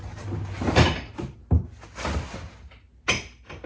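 Axes being handled in a plywood crate: a few sharp wooden knocks, the loudest about a second in, with a brief rustle of packing in between.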